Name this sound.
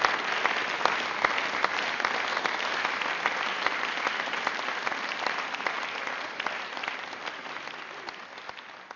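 applause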